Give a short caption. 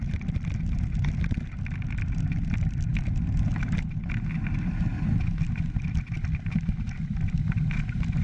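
Mountain bike rolling fast down a rocky track: a constant low rumble of wind and tyre noise on the bike-mounted camera's microphone, with frequent rattles and knocks as the tyres strike stones.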